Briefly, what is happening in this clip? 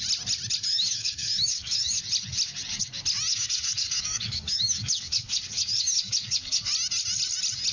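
A dense, layered chorus of songbird calls from a bird-lure mix: sooty-headed bulbuls chattering noisily among sunbird and prinia calls, with rapid high chirps and trills throughout.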